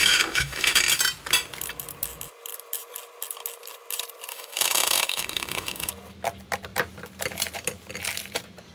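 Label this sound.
slime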